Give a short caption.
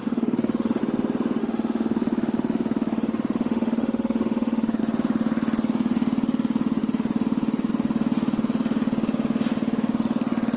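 Murray riding lawn mower's engine running as the mower drives across grass.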